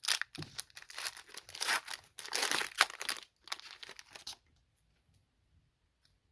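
Foil wrapper of a baseball card pack being torn open and crinkled by hand, with a run of sharp rips and crackles that stops about four seconds in.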